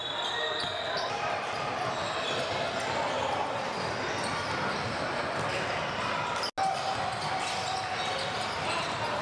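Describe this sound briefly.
Indoor basketball gym during a game: a ball bouncing on the hardwood court, overlapping voices of players and spectators echoing in the large hall, and short high squeaks scattered throughout.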